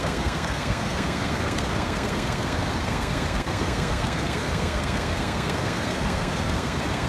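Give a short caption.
Large waterfall: a steady, unbroken rush of falling water.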